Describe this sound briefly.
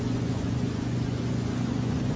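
Loud, steady engine drone: a low hum with a hiss over it.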